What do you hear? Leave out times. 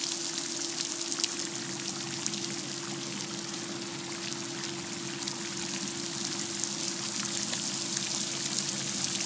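Floating fountain spraying water that falls back onto the surface of a pool: a steady splashing hiss with a patter of drops.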